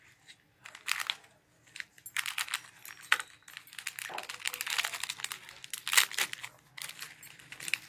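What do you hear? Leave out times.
Plastic packaging crinkling and rustling as it is handled and unwrapped, with sharp clicks from a small clear plastic box being opened.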